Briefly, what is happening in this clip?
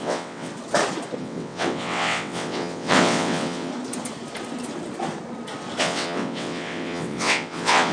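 Komatsu excavator demolishing a steel-framed building with its bucket and thumb.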